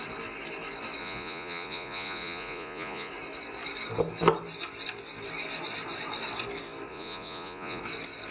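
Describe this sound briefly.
Wire whisk beating béchamel in a stainless steel saucepan: a steady, rapid scraping and swishing as milk is whisked into the roux to smooth out the lumps.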